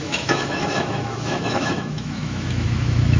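Chopsticks stirring and tossing noodles in a hot wok over a gas burner, with sharp clicks of the chopsticks against the pan in the first half. A low rumble swells and is loudest near the end.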